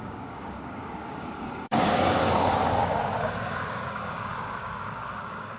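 Street traffic noise: a steady hum, then after a brief dropout about one and a half seconds in, a much louder vehicle sound that comes in abruptly and slowly fades.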